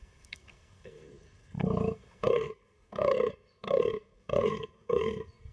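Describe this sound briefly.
Fallow deer buck giving its rutting call, the groan.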